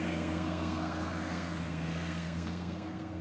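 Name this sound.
skid steer engine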